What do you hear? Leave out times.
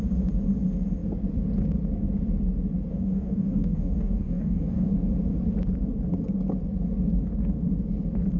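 Steady low wind rumble on the microphone of a camera carried on a racing bicycle, with road and tyre noise under it, unbroken while riding.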